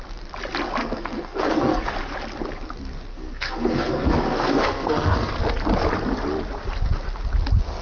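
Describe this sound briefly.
Pond water splashing and churning in irregular bursts as a hooked catfish thrashes at the surface against the line, over a low wind rumble on the microphone.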